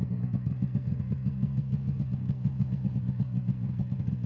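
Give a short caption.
1998 Yamaha V Max 500 XT snowmobile's carbureted twin-cylinder two-stroke engine idling steadily.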